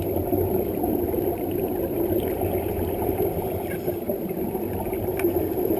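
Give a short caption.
Muffled, steady underwater rush and low hum, as heard from inside a waterproof camera housing, with nothing above a dull low register.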